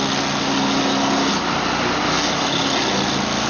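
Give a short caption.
Red Roo petrol stump grinder running at full speed, its cutter wheel grinding a date palm stump into chips with a steady engine note and a dense chipping hiss.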